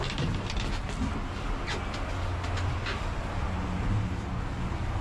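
Gondola lift machinery running with a steady low hum, with a few sharp clicks and knocks in the first three seconds.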